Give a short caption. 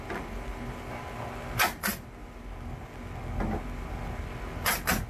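Pneumatic coil nailer firing nails into wooden fence pickets at the rail.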